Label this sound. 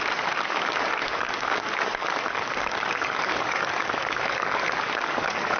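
audience applause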